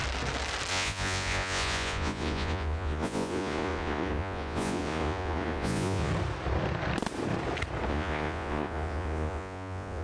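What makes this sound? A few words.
fireworks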